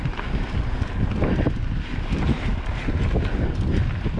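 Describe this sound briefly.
Wind rushing over the microphone of a riding cyclist, with frequent knocks and rattles from the bicycle running over rough trail ground.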